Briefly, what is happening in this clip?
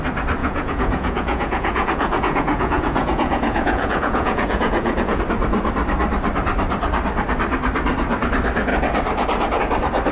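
Steam locomotive running with a train: steady chuffing and hiss of steam, with the wheels clattering over the rails.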